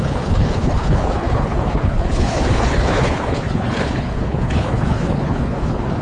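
Sea waves washing and breaking, with wind buffeting the microphone in a steady low rumble; a louder wash of surf swells about two seconds in.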